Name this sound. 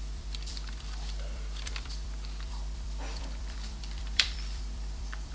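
handling noise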